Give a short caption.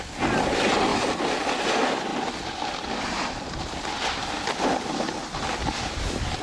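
Snowboard sliding and scraping over icy, hard-packed snow, with wind buffeting the mouth-mounted microphone.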